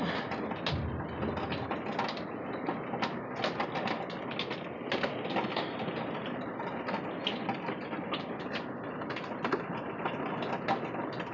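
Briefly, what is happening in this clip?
Hail and rain drumming on an RV's roof: a steady dense patter with many sharp, irregular ticks of hailstones striking.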